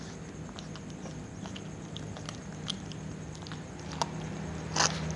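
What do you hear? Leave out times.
Cats crunching dry kibble: scattered small crunches and clicks.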